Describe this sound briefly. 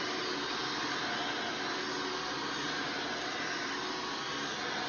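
A run of light clicks and taps.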